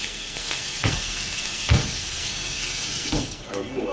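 Kitchen tap running into a steel sink with a steady hiss that cuts off about three and a half seconds in. Two sharp knocks about a second apart, the second louder.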